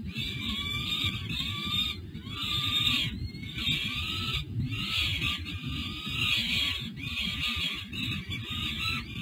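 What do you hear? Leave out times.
Peregrine falcon nestlings begging to be fed.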